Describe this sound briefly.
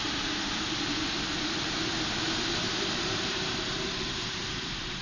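RATP MP14 rubber-tyred metro train pulling out of the station.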